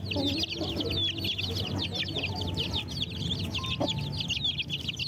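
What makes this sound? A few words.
chicks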